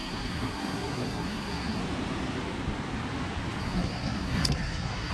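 Wind rumbling steadily on the microphone, with a single sharp click a little past halfway, as a caravan door latch is worked.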